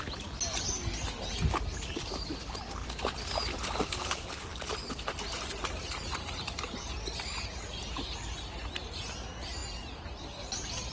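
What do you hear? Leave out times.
Small birds chirping in short, repeated calls over a steady low outdoor rumble and the trickle of a shallow stream.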